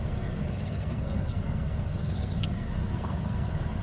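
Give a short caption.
Steady low drone of a towboat's engine hauling a barge along the river. Over it, a small bird gives quick runs of short, high chirps several times.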